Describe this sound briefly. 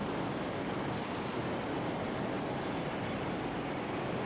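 Steady factory-floor noise from running production machinery: an even, loud hiss with a few faint clicks.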